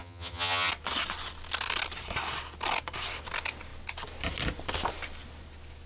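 Scissors snipping through paper in a run of short, crisp cuts, with paper rustling between them. A sharp knock about four and a half seconds in is the loudest sound.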